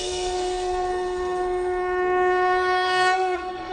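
A conch shell (shankha) blown in one long, steady note that starts at once, holds for about three and a half seconds, then dips slightly in pitch and fades near the end, as is traditionally sounded to open a devotional class.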